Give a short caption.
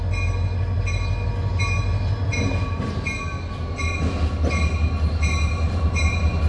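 A train passing close by.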